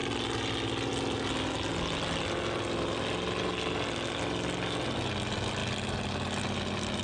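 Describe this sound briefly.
Formula Offroad racing 4x4's engine running hard under throttle.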